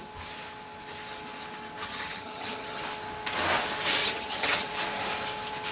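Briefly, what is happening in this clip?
Flower stems and foliage rustling as they are handled and pushed into an arrangement.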